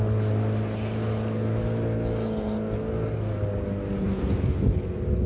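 Small fishing boat's engine running steadily, its pitch wavering slightly, with a low thump about five seconds in.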